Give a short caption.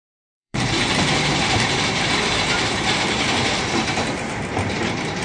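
High-speed industrial single-needle sewing machine stitching shirt fabric.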